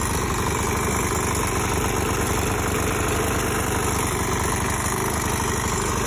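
Small single-cylinder engine of a Craftsman self-propelled push mower running steadily at idle with no oil in the crankcase. It has a little knock, which the owner puts down to a broken motor mount bolt.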